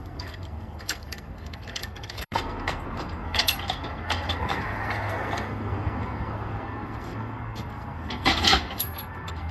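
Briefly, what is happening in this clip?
Engine hoist and its lifting chain clinking and rattling as an engine on a stand is hoisted.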